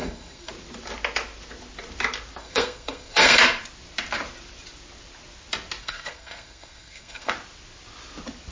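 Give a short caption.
Hand-tool work on a mobility scooter's tiller as its cover screws are undone with a screwdriver.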